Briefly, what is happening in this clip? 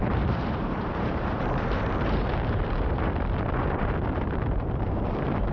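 Steady, loud wind rush and buffeting on the microphone of a camera mounted on a hang glider in flight, from the airflow past the glider.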